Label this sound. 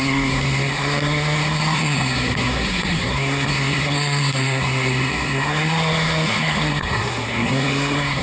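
jet ski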